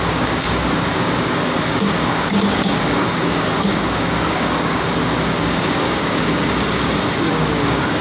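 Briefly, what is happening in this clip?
Steady fan-like mechanical hum, with scattered sharp clicks and taps from hands handling the fabric and parts at an industrial sewing machine.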